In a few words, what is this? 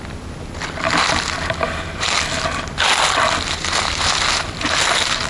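footsteps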